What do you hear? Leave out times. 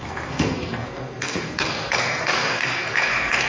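Table tennis ball clicking on bats and table in a large hall.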